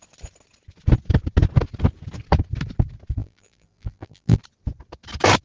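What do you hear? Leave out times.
Knocks, thumps and clatter of a person moving about and handling framing lumber and tools.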